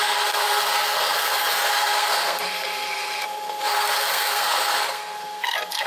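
Hose-fed tailor's steam iron releasing steam over suit trousers: two hissing bursts, the first about two and a half seconds long, the second about a second long, starting about four seconds in. Near the end come short scraping strokes of the fabric being rubbed and smoothed.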